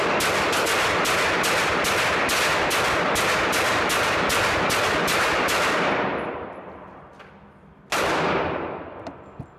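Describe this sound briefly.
Beretta 92FS 9mm pistol firing rapidly, each shot echoing around an indoor range.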